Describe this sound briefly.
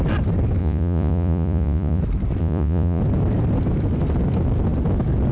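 Loud, steady wind rush on the microphone from filming at speed, over a galloping pair of racing bulls pulling a light rekla cart: hoofbeats and the cart running on the road.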